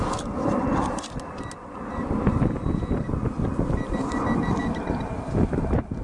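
Wind buffeting the microphone, with a metal detector giving two runs of short, evenly repeated high beeps over a buried target, about one and a half seconds in and again about three and a half seconds in.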